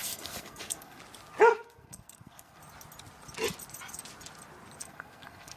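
Norwegian Elkhound giving two short, sharp barks about two seconds apart, the first much louder.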